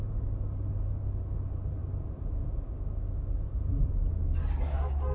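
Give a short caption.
Steady low road and engine rumble of a car driving at highway speed, recorded by its dashcam.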